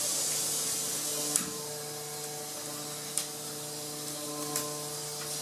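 Three sharp knocks about a second and a half apart from work on a door jamb being shimmed, over a steady hiss and a low hum.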